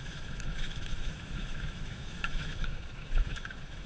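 Wind buffeting the microphone and knobby tyres rolling over a dirt trail as a mountain bike rides fast downhill, with short clicks and rattles from the bike over bumps.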